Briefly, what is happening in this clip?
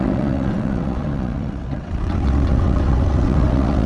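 JCB 3DX backhoe loader's diesel engine running under load as it works the front loader, revving up and easing back several times.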